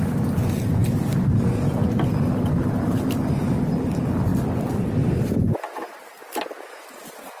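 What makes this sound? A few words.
engine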